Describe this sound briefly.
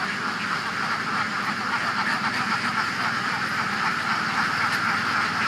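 A large flock of ducks, some fourteen hundred birds, quacking all at once in a steady, dense mass of overlapping calls.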